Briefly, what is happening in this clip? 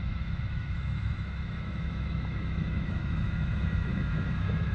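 Krosh all-terrain vehicle with a 30 hp Lanchin engine driving across thin ice.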